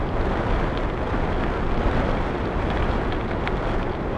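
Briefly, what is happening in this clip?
Wind buffeting the microphone over the rumble of a bicycle's tyres rolling fast down a gravel track: a loud, steady roar.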